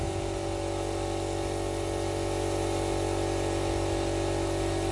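A 150-litre air compressor running steadily, an even drone with no change in pitch.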